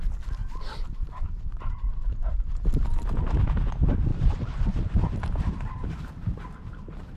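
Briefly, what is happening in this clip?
Handling noise from a camera strapped to a beagle's back as it walks: a dense patter of knocks, rubs and rustles in time with its steps, with low rumble from the mount jostling.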